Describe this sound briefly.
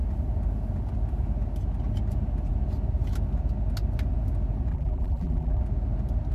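Steady road and engine noise of a car driving, heard from inside the car, with a few faint clicks.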